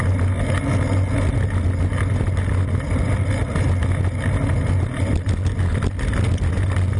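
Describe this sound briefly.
Steady low rumble of wind buffeting and road vibration picked up by a seat-post-mounted GoPro while cycling through city traffic, with a constant low drone and no distinct events.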